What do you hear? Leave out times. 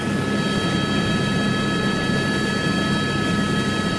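Helicopter in flight, heard from inside the cabin: a steady, loud drone of engine and rotor with a steady high-pitched whine over it.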